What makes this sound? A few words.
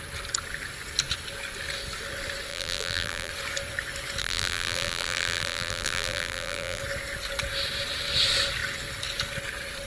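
kayak paddling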